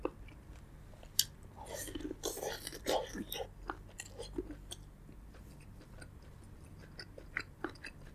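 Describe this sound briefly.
Close-miked eating of seafood boil.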